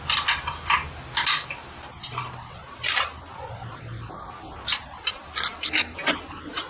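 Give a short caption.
A metal hand tool clicking and clinking against the rocker arms and valve gear of a Honda GL1100 Gold Wing cylinder head: a string of short, sharp clicks, irregularly spaced.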